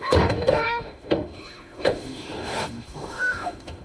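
A sharp click about a third of a second in, as a plastic trim fixing is prised with a screwdriver. It is followed by several short, high-pitched, voice-like calls in the background, the last one rising and falling.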